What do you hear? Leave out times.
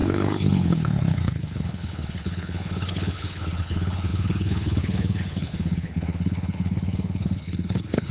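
Mini dirt bike's 150 cc single-cylinder four-stroke Honda Bros engine, breathing through a newly fitted sport exhaust tip, loud as it is ridden.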